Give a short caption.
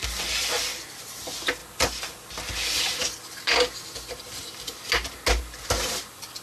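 Jigsaw puzzle pieces being handled and pressed into a plastic puzzle-record tray: irregular light clicks and taps, with a few short stretches of rubbing and sliding.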